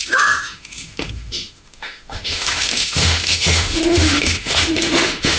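Hands handling raw smelt in a plastic bowl, with a plastic bag rustling and crinkling. There is a brief louder sound about half a second in, and dense rustling and handling noise from about two seconds on.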